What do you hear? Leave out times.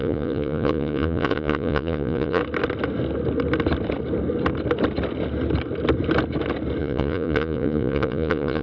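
Mountain bike riding fast down a dry dirt trail, picked up by an action camera's own microphone: a steady rush of tyre and riding noise with frequent irregular rattles and knocks as the bike jolts over bumps and roots.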